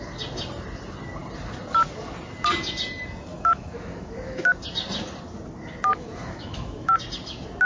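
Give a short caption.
Mobile phone keypad beeps as a number is dialled.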